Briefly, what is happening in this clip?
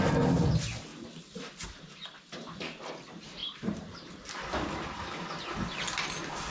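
Young cow nosing and rooting through a heap of loose straw bedding, the straw rustling and crackling.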